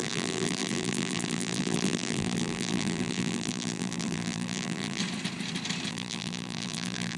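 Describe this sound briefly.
Engine of a radio-controlled model airplane in flight, passing close by.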